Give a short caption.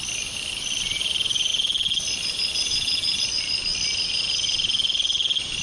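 Chorus of crickets and other field insects, chirping and trilling steadily.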